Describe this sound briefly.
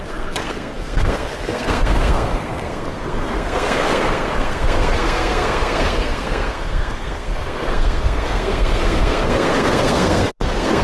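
Small waves washing onto a sandy beach in swells, with some wind on the microphone.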